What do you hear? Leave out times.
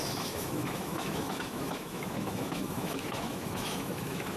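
Narrow-gauge railway carriage running along the track, wheels rumbling and clicking steadily over the rail joints.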